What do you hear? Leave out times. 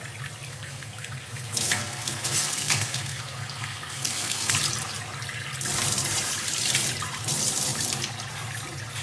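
Tap water running into a stainless steel sink, the splashing rising and falling unevenly as a young chimpanzee rubs its hands in the stream.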